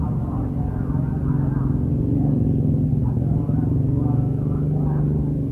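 Passenger train coaches passing close by: a steady rumble of wheels on rail with a low hum, swelling a little louder in the middle.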